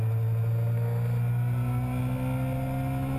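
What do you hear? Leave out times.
Yamaha R6's 600 cc inline-four engine under load at track speed. Its pitch holds steady.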